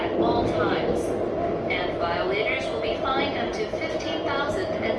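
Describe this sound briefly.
Light rail tram's traction motors whining.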